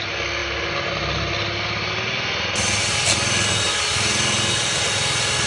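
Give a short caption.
Electric hand mixer running, its beaters whipping cream in a glass bowl.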